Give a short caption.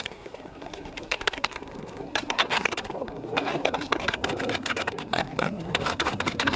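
Steel shovel scraping and digging into gravelly soil, with irregular scrapes, knocks and dirt being thrown while a trench is backfilled.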